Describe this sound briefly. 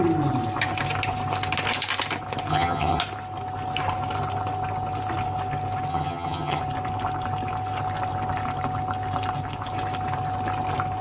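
Thick creamy chicken and mushroom sauce in a nonstick frying pan being stirred with a plastic spatula as curry sauce from a foil pouch is added, giving wet, liquid sounds with scattered clicks and light scrapes.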